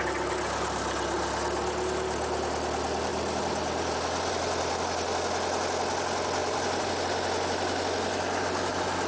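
Robinson R22 helicopter running steadily on the ground, heard from inside the cockpit as a loud, even engine drone.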